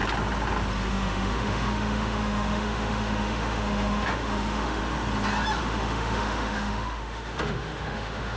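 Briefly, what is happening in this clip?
Bobcat loader's engine running steadily as it grades dirt.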